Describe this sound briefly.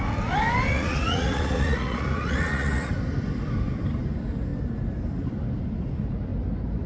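Traxxas Ford Raptor-R RC truck's brushless electric motor whining up and down in pitch as the truck accelerates and slows through passes, over a steady low rumble.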